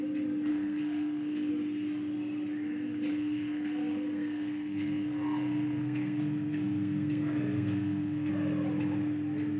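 A steady low hum holding one unchanging tone, with a few faint clicks.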